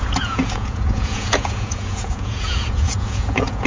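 A few light, scattered clicks and taps as the wiring loom and its plastic connector are handled inside the light bar's aluminium housing, over a low steady rumble.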